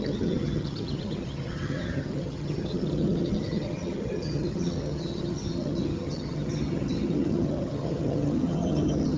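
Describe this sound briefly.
Garden birdsong: high chirps and twitters from small birds over a run of low, repeated cooing notes.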